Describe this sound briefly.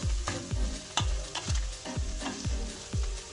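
Chopped meat sizzling in a stainless steel pot as a wooden spatula stirs it.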